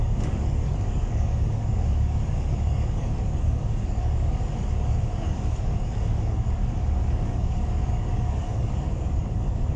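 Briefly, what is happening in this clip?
Interior noise of a double-decker bus under way, heard from the upper deck.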